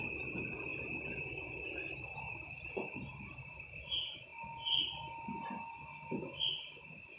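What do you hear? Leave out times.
Crickets trilling steadily and high-pitched, with faint scattered taps of a marker writing on a whiteboard.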